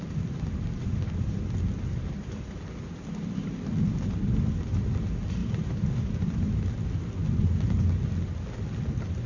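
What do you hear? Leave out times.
Steady rain falling during a thunderstorm.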